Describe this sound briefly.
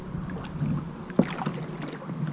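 Handling noise on a Galaxy Cruz kayak: irregular knocks and taps against the hull, over a low steady hum.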